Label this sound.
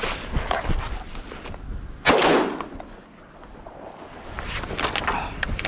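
shotgun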